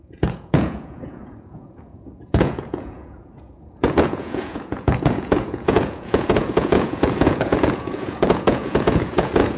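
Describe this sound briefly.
Aerial fireworks shells bursting with sharp bangs.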